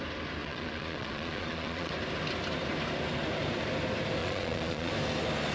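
MacDon self-propelled windrower with a D60-D draper header running as it cuts crop, a steady engine and machinery noise that grows gradually louder as it comes closer.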